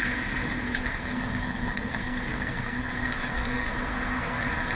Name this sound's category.
Soundscapes > Nature